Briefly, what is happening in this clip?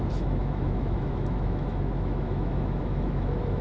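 Truck engine idling steadily while the truck stands still, a low even hum heard from inside the cab.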